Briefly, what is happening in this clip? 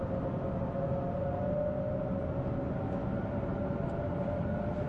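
Inside a Waratah electric train carriage: steady hum and rushing noise from the train's onboard equipment.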